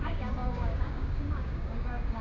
Ruìpíng Rd, Pingxi District, New Taipei City - Through the town's streets